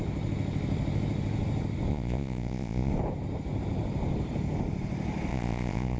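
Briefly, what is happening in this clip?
Cruiser motorcycle engine pulling away and running at highway speed, with wind rush. Its pitch climbs as it accelerates and drops at each gear change.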